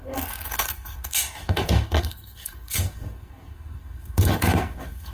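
Scissors snipping through yellow grosgrain ribbon, then a handful of sharp clicks and knocks as a lighter is clicked and handled to seal the cut end, the loudest pair near the end.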